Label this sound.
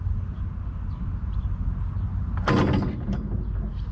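exercise machine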